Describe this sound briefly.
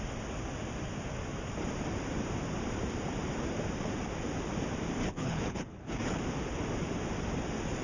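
Rushing water of a rocky mountain river tumbling over boulders in small cascades.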